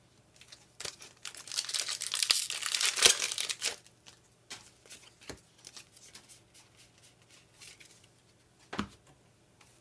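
A foil Pokémon booster pack being torn open and crinkled for about two seconds. Scattered light clicks of cards being handled follow, with a soft knock near the end.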